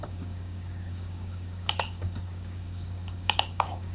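Computer mouse and keyboard clicks: small clusters of sharp clicks near the start, around two seconds in, and near the end, over a faint steady low hum.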